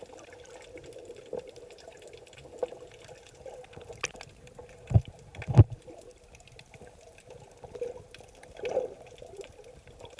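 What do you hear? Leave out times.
Muffled underwater rush and slosh of surf surging over shallow rocks, heard through an underwater camera, swelling and easing with the waves. A few sharp knocks stand out.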